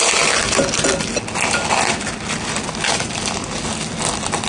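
Plastic cling wrap crinkling as it is peeled off a glass bowl, in irregular crackles that are loudest over the first two seconds and fainter after.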